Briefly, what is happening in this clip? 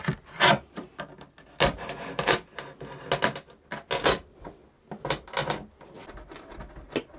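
Cello top being prised off its ribs with an opening knife.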